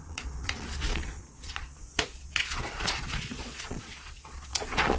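Pages of a thin paperback picture book being flipped and handled, giving scattered papery rustles and flicks, with a louder one near the end.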